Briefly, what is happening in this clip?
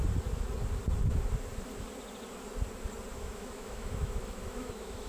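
Honeybees humming steadily around an open hive as their brood frames are lifted out.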